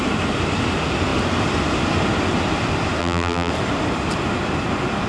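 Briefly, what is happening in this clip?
Small electric locomotive hauling a train of carriages away along the track: a steady rumble of wheels on rail that slowly fades, with a faint steady high tone above it.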